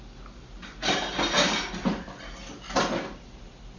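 A plastic bowl knocking and scraping against a disposable aluminium foil tray as sauce is poured out. There are two bursts of clatter: a longer one about a second in and a shorter one near three seconds.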